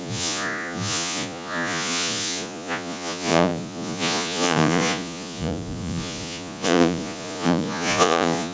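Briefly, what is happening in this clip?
Kitchen handling noises.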